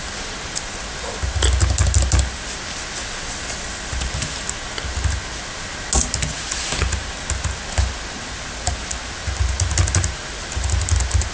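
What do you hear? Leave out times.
Computer keyboard being typed on: key clicks in short, irregular bursts, with a few louder, sharper key strikes.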